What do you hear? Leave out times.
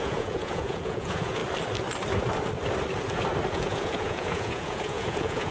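Wind buffeting the microphone over the steady drone of an off-road vehicle's engine.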